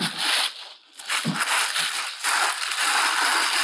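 Plastic bag and cloth rustling and crinkling as they are handled, in several irregular bursts with a brief pause about a second in.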